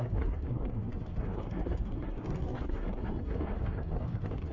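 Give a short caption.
Steady rush of wind and road noise from an MS Energy X10 electric scooter riding along a street at speed, with a thin whine underneath that drifts slowly up and down in pitch.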